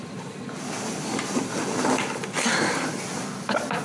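Foam packing peanuts rustling and squeaking as a puppy burrows through them in a cardboard box, with a few sharp clicks or knocks near the end.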